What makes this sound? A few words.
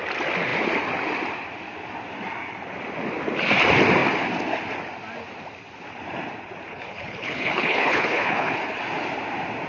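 waves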